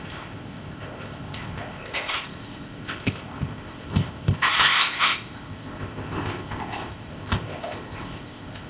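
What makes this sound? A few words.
knife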